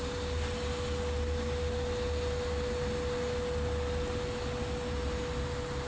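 A steady high whine held at one pitch, over a low rumble.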